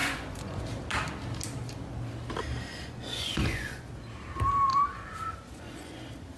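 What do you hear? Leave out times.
Small bicycle parts and tools being handled during assembly.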